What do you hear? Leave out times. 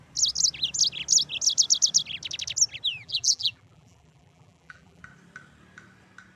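Yellow-fronted canary (Mozambique finch) singing in rolling phrases.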